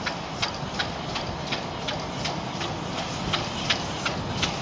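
Steam locomotive hauling a passenger train at low speed, with a steady low rumble and a sharp, regular beat about three times a second.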